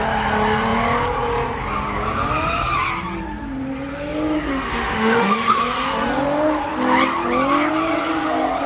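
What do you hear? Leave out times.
Cars doing donuts: tyres squealing on pavement while the engines rev up and down over and over.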